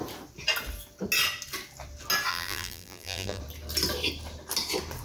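Metal fork clinking and scraping on a ceramic plate as food is scooped up, a string of sharp, irregular clicks.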